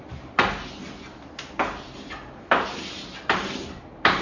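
Chalk writing and drawing on a blackboard: about five separate strokes, the longest about half a second.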